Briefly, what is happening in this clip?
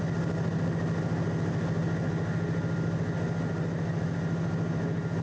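Steady low drone of a vessel's engines under way, mixed with rushing water and wind.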